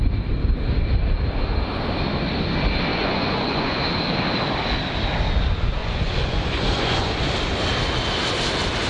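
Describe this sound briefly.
Airbus A400M's four TP400 turboprop engines as the aircraft flies low past.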